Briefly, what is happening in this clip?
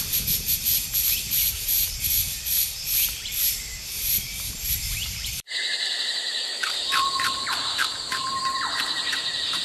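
Forest ambience.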